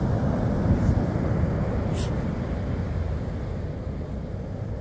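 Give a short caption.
Ocean surf breaking and washing on a beach, swelling and fading in slow surges, with wind buffeting the microphone.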